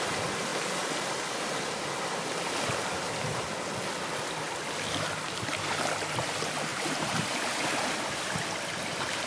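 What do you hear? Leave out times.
Outboard motor of a Volzhanka 51 aluminium boat running at a distance, a faint steady hum under a wash of wind and small waves on the water.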